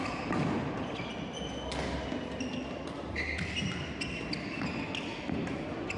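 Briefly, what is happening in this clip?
Badminton play in a large sports hall: sharp, irregular racket strikes on the shuttlecock and short high squeaks of shoes on the court floor, over a steady background murmur of voices.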